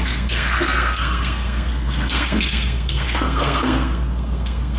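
Toys clattering and knocking together in a plastic bin as a child rummages through it, in irregular clicks and rattles.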